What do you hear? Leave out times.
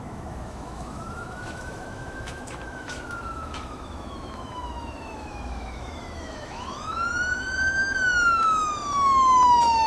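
An emergency-vehicle siren wailing in slow sweeps, each rising quickly and falling slowly.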